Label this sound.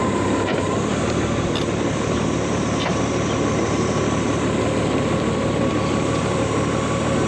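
motorcycle engine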